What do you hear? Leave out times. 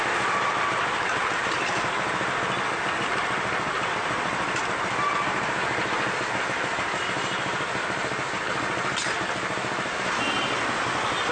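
Steady noise of road traffic, cars and motorbikes passing.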